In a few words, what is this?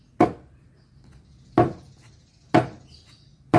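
baking tin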